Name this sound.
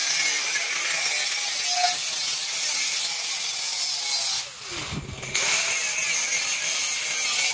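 angle grinder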